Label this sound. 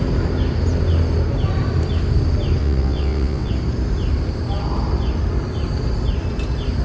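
insect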